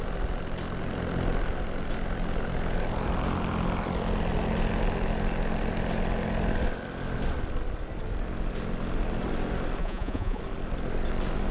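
Paramotor engine driving its repaired carbon-fibre propeller, running steadily in flight, with air rushing past the microphone. The level dips briefly about six and a half seconds in.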